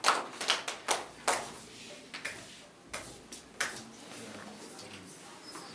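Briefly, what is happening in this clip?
Audience applause.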